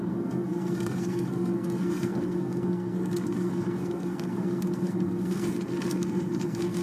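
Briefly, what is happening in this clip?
Steady cabin noise of an Airbus A330-300 taxiing, its jet engines at idle giving a constant low hum.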